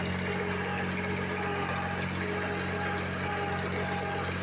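Diesel engine of a homemade Thai farm truck (E-taen) fitted with a hydraulic log loader, running steadily at idle, with a higher whine that comes and goes several times.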